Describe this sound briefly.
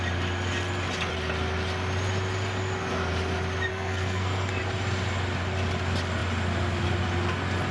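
Heavy diesel engines of a Komatsu PC1250 excavator and a Cat 777F haul truck running steadily, their pitch shifting a little as the machines work.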